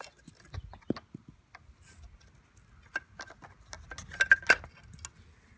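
Golf balls clicking and knocking together in a toddler's hands: a scattered run of small hard taps, loudest as two sharp clacks about four and a half seconds in.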